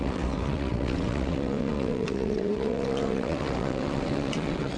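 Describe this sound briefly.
Motorboat engines running at speed as boats race across the water.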